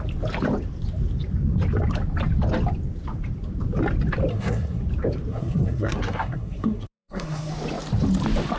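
Water lapping and splashing in small irregular drips and slaps against a small boat's hull. The sound cuts out completely for a moment about three quarters of the way through.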